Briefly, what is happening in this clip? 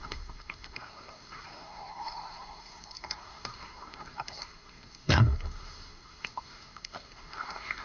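Canoe paddling: water swishing at each paddle stroke.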